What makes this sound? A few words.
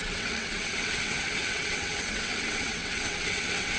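snowmobile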